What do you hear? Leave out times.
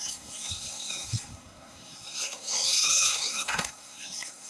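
A toy RC off-road truck's small electric drive motor and gears whining in four short bursts, the pitch rising and falling as it is driven back and forth and spun.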